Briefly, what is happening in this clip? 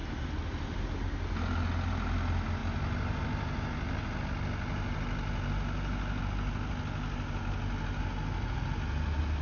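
Heavy diesel engine of earthmoving machinery running steadily.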